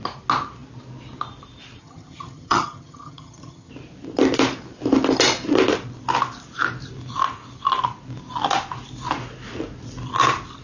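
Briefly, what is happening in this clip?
Biting and chewing dry clay close to the microphone.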